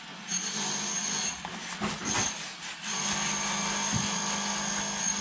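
Fingers rubbing and working at a small metal venturi from an Ideal Logic gas boiler close to the microphone, cleaning out the hair and grease clogging it, with a few sharp clicks. A steady high whine comes and goes throughout.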